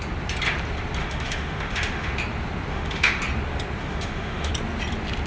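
Scattered sharp clicks and ticks at irregular intervals, the loudest about three seconds in, over a steady low rumble.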